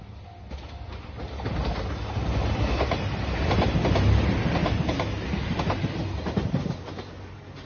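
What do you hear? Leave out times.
JR Shikoku 2700-series diesel limited express passing close by a level crossing.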